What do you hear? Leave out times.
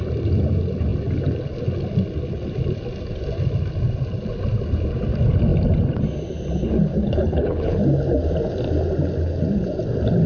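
Underwater sound of a scuba dive: a continuous low rumble of moving water in strong current.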